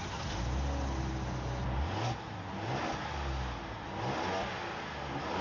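2025 Ram 1500's 3.0-litre Hurricane twin-turbo inline-six fires up and is revved, its pitch rising about one and a half seconds in, again about four and a half seconds in, and once more near the end. Heard from behind the truck at the exhaust tips.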